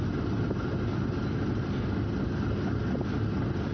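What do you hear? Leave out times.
Steady drone of a river vessel's engine with water and wind noise.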